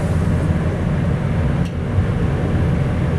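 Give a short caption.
Sauce hissing and sizzling as it hits a hot steel wok.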